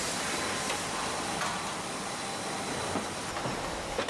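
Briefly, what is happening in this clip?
Crankshaft grinding and polishing machinery running: a steady hiss with scattered clicks and knocks.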